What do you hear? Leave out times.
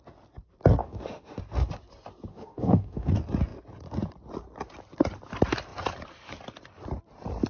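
Handling noise from a phone camera being set up.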